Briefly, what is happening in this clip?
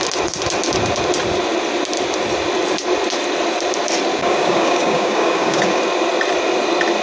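Charcoal fire burning in a small brick forge.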